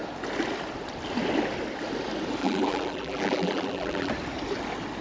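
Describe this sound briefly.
Small waves lapping onto a pebble shore.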